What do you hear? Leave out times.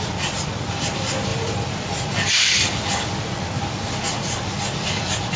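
Marker pen writing on a whiteboard: a string of short, faint, high-pitched strokes.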